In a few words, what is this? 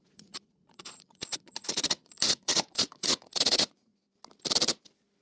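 screwdriver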